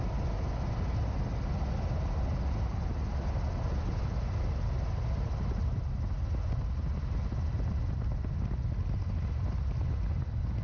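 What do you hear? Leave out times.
Loud, steady roar of aircraft engines with heavy low rumble.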